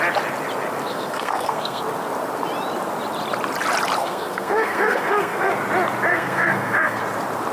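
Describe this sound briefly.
Small sea waves washing steadily against shore rocks, with short splashes.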